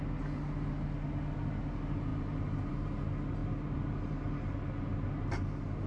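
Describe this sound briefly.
Deutz-Fahr 8280 TTV tractor's six-cylinder diesel engine being started, heard from inside the cab: a few clicks.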